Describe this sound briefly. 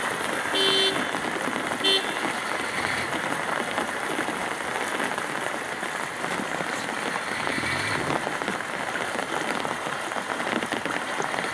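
Heavy rain falling steadily on an umbrella overhead and on a flooded road.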